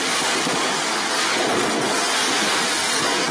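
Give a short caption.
A firework compound of eight Weco Beastmaster batteries and twenty Lesli Gold fired together.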